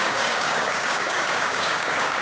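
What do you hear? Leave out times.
Steady applause from a small roomful of people, many hands clapping at once.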